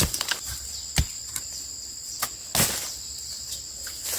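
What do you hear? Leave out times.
A steady high-pitched insect chorus.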